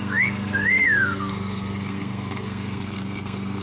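Gasoline walk-behind lawn mower engine running steadily. In the first second and a half there is a wolf whistle: a short rising note, then a longer one that rises and falls away.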